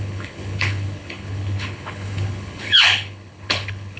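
Alexandrine parakeet giving one short, loud squawk that falls sharply in pitch about three seconds in, with faint scattered clicks around it.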